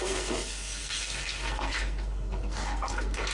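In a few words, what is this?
water splashing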